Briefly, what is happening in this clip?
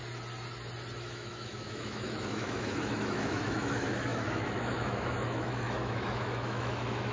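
HydroMassage bed's pump switching on suddenly and running with a steady low hum, its water jets rushing under the bed's cover.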